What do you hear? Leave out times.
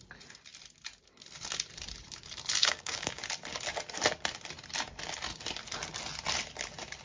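Foil trading-card booster pack being torn open by hand, its wrapper crinkling and crackling irregularly as the cards are pulled out.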